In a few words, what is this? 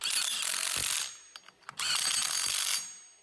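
impact wrench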